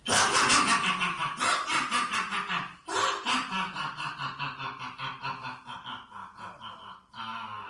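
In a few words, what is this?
laughter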